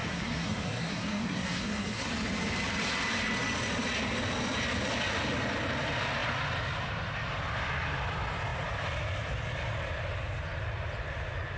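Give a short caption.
Boeing 767's twin turbofan engines at takeoff thrust during the takeoff roll: a steady jet rumble with a faint high whine that slowly drops in pitch as the airliner goes past.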